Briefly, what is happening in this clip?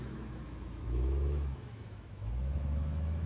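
Low-floor diesel transit bus driving on a wet road. The engine revs up in several rising pulls as the bus accelerates and shifts, drops back and fades around the turnaround.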